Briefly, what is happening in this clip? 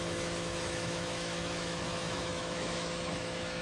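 Small pressure washer running steadily: the motor and pump give a constant hum under the hiss of the water jet.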